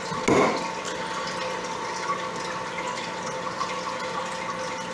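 Shears snapping shut once through a mushroom coral's small ceramic base, one sharp click about half a second in, over a steady low background hum.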